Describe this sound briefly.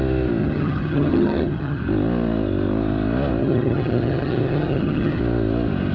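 Honda CRF250R four-stroke single-cylinder dirt bike engine heard close up from on the bike while being ridden hard, its pitch climbing and dropping again and again as the throttle is opened and shut and the gears change.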